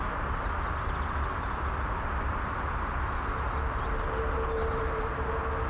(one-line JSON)
{"title": "langenfeld, gladbacher hof, autobahnidylle", "description": "das rauschen der naheliegenden autobahn\nein pferd auf der kleinen umzäunten bauernhofkoppel, vögel im bebüsch, mittags\nsoundmap nrw/ sound in public spaces - social ambiences - in & outdoor nearfield recordings", "latitude": "51.11", "longitude": "6.98", "altitude": "73", "timezone": "GMT+1"}